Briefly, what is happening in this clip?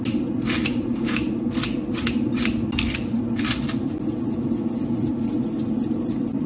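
Crisp lettuce leaves being torn apart by hand.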